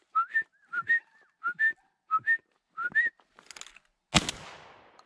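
A run of short whistled notes, each rising in pitch and coming in quick pairs, is followed by two shotgun shots a little over a second apart. Each shot is loud and leaves a rolling echo.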